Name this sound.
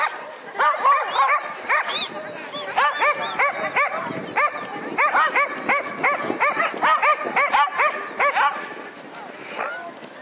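dog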